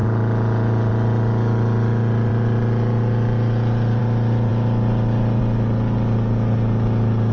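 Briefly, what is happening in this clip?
Heavy truck's V8 diesel engine running steadily while driving, heard inside the cab.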